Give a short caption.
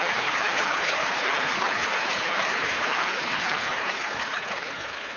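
Audience applauding.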